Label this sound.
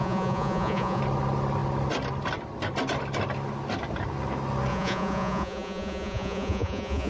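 backhoe loader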